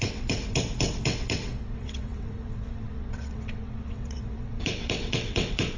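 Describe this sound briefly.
Small watch-repair hammer tapping a pin in a metal watch bracelet link held in a link-holder block, to shorten the band.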